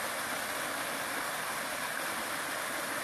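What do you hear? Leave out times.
Waterfall cascading over rock: a steady, unbroken rush of falling water.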